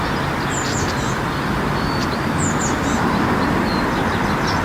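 Outdoor ambience: a steady hiss with a few short, high bird chirps, about half a second in and again near the middle.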